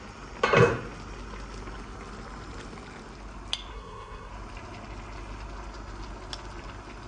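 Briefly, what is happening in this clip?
Pot of food simmering on a gas stove.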